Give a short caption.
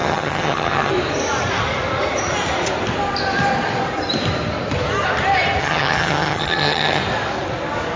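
Basketballs bouncing over and over on a hardwood gym floor, with short high squeaks scattered throughout, echoing in a large gym.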